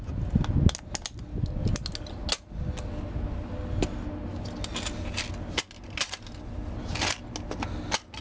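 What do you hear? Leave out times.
Plastic CD case cracking and snapping under Red Wing CSA work boots as they stomp and grind it against asphalt.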